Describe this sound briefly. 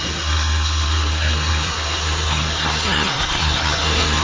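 Griot's Garage G9 random orbital polisher running steadily while it polishes car paint with a foam pad: an even motor hum with a thin, steady high whine above it.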